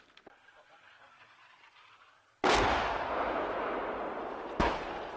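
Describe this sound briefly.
Artillery shells exploding.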